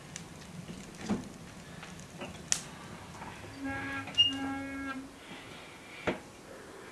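Metal clicks and knocks of a wood stove's cast-iron door being shut and latched with a detachable handle, with a short two-part squeak about three and a half seconds in. Near the end the loudest sounds are metal clanks as the handle is dropped into a small tin cup.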